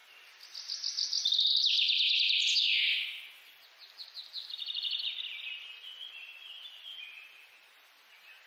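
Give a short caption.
A songbird singing.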